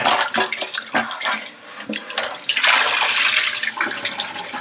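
Water sloshing and splashing as chicken pieces are rubbed by hand in a bowl of wash water, then a steady rush of water poured from a stainless steel bowl into a kitchen sink, starting about two and a half seconds in and easing to a trickle near the end.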